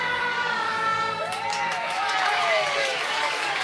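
A choir's last held chord ends in the first half-second. A crowd of voices then breaks into cheering and calling out, several voices overlapping, with a scattering of claps.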